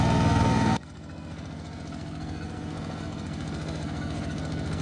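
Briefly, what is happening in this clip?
A two-wheel walking tractor's diesel engine running steadily as it works through rice-field mud.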